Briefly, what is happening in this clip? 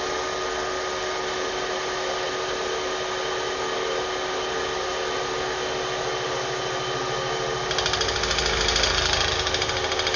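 Metal-spinning lathe running with a steady hum of several held tones as its forming rollers press a spinning aluminium blank over the mandrel into a pot shape.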